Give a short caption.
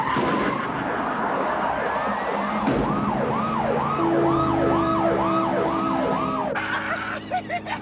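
Car chase soundtrack.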